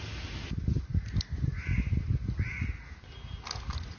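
A crow cawing twice, about two seconds and almost three seconds in, over a low rumbling noise.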